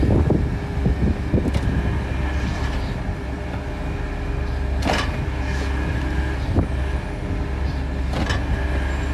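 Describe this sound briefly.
Mini excavator's engine running steadily as it digs out a tree stump.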